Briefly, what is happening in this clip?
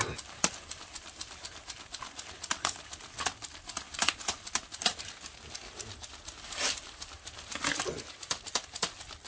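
Irregular clicks and knocks.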